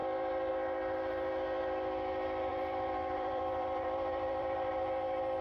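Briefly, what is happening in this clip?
Approaching locomotive's multi-note air horn blowing long blasts, ending in the long, long, short, long pattern of the grade-crossing warning signal, over a steady low rumble.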